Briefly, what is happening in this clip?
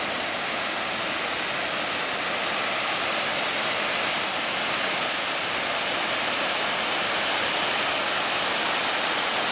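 Steady, loud rush of a waterfall cascading over rock ledges into a pool.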